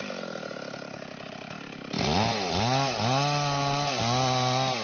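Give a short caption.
Stihl MS 382 two-stroke chainsaw cutting into a mahogany trunk at full throttle, its engine note dipping and recovering again and again as the chain bites into the wood.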